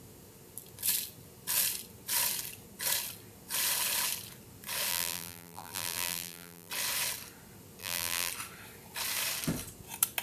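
Ground coffee being shaken out of a small container into a mesh cold brew filter: about a dozen short gritty pours, one after another, with a knock and a couple of clicks around nine seconds in.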